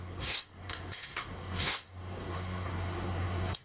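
Smith & Wesson M&P 15 rifle being handled as its upper and lower receivers are closed and the rear takedown pin pushed home: several sharp metallic clicks and small clatters, a louder, longer click about two seconds in, and one more click near the end.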